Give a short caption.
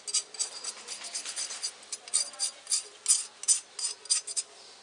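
Metal spoon scraping a blackened metal spoon, quick repeated rasping strokes in runs with short pauses, stripping off the dark deposit left by electrolysis.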